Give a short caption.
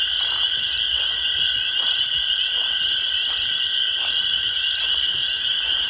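Dense chorus of spring peepers, a continuous high peeping.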